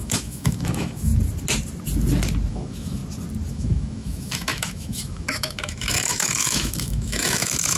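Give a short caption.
Dry bar soap being cut close up: a string of crisp crackles and snaps.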